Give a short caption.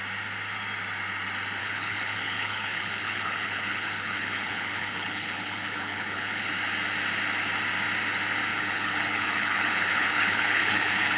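Fendt 930 TMS tractor's six-cylinder diesel running under load while pulling a Krone ZX470 loader wagon that picks up cut grass.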